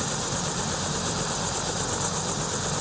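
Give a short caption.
Bell 222/230 helicopter running on the ground, its twin turbine engines giving a steady high whine while the main rotor turns.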